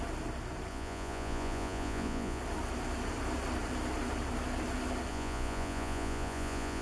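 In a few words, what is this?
crane engine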